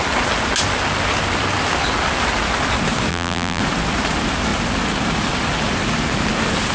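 Steady rain falling, with one sharp tick of a drop or tap about half a second in.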